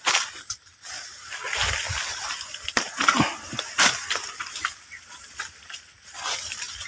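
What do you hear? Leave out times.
Leaves and twigs of a tree rustling and crackling in irregular surges as someone climbs and pushes through the foliage, with a few sharp snaps along the way.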